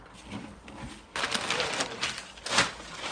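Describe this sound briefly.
Clear plastic sheeting rustling and crinkling as it is wrapped around a large mass of samsa dough and pressed down by hand.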